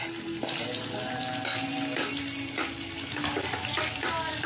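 Chopped vegetables sizzling in hot oil in a frying pan as they are scraped in from a cutting board and stirred. A metal spatula taps and scrapes against the pan several times.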